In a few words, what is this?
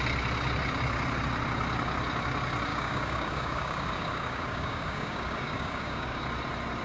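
truck engine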